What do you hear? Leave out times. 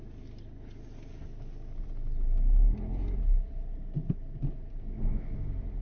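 Car engine and low rumble heard from inside the cabin as the car moves off slowly.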